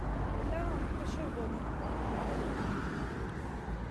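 Road traffic noise, a car passing that swells about two to three seconds in, over a steady low rumble; faint talk early on.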